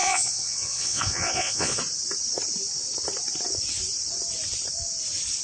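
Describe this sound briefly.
Goats feeding on dry straw fodder.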